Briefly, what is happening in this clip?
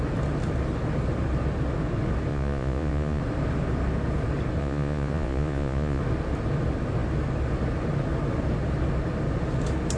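Diesel-electric freight locomotives idling at a standstill: a steady low engine drone.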